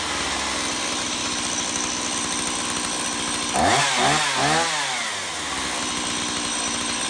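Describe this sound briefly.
Stihl MS170 two-stroke chainsaw engine running.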